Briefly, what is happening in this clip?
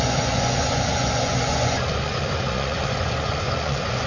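Diesel engine of a truck-mounted knuckle-boom crane running steadily while the crane holds and moves a slung boat.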